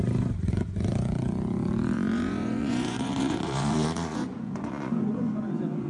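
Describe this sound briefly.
Yamaha Sniper MX 135's single-cylinder four-stroke engine running close by.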